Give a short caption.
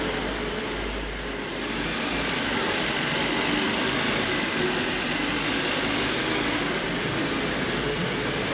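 Jeep Rubicon driving slowly through a mine tunnel.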